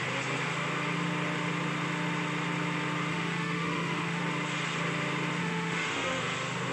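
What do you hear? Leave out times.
Small single-cylinder petrol engine running a six-blade grass chopper steadily with no grass being fed.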